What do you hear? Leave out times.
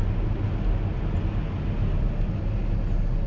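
A car driving on a wet street, heard from inside the cabin: a steady low rumble of engine and tyres with a constant hum.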